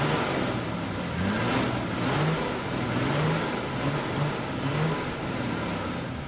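A safari truck's engine running close by, its pitch wavering up and down as the revs rise and fall.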